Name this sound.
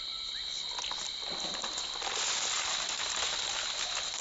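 insects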